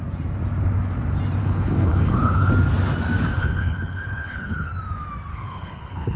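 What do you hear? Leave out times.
Emergency vehicle siren wailing.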